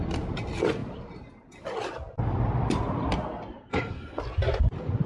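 A shovel scraping and scooping through a soil mix of garden soil, potting mix, chicken manure and bone meal in a wheelbarrow, with three sharp knocks where the blade strikes the tub.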